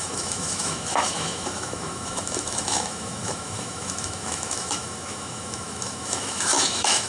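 Cardboard toy packaging being handled and cut open: a few scattered sharp clicks and scrapes, the loudest near the end.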